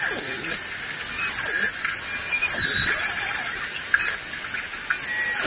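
Compact trim router running, its high whine dipping in pitch several times as the bit cuts through the overhanging laminate along the cabinet top's edges, then winding down just before the end.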